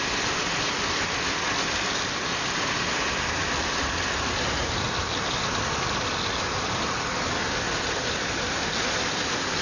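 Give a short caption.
Gusty wind on the microphone.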